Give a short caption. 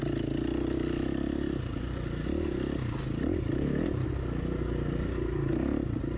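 Dirt bike engine running hard along a wooded enduro trail, its pitch rising and falling with the throttle.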